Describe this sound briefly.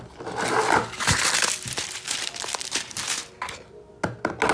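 Small clear plastic bags of diamond painting drills crinkling as they are handled and shuffled about, on and off in short irregular spells.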